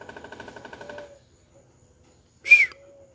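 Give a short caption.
Woodpecker calling.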